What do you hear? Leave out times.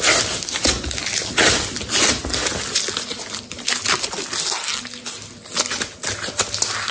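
Thick clay-mixed slime being kneaded, pressed and stretched by hand, giving dense, irregular crackling and tearing clicks.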